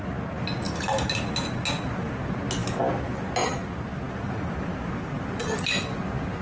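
Metal spoon clinking against glassware as thick gel is scooped and spooned into a glass jar: about half a dozen short, sharp clinks at irregular intervals.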